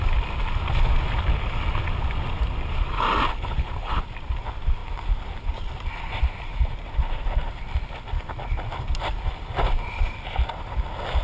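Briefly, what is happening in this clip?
Lapierre Spicy mountain bike rolling over loose gravel, heard from a handlebar-mounted camera, with wind rumbling on the microphone. Knocks and rattles from the bike come over the bumps.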